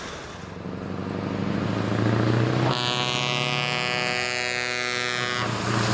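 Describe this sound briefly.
Heavy show trucks with loud open exhaust pipes pulling away and driving past, the engine note rising and falling as they accelerate and pass.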